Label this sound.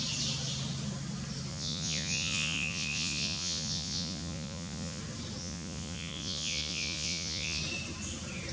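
bird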